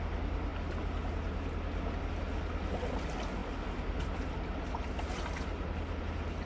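River water rushing steadily over rapids, with a steady low rumble underneath and a few faint ticks.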